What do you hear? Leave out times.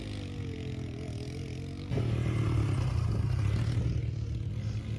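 ATV engines running and revving as the quads are ridden over dirt and grass, the engine pitch rising and falling with the throttle.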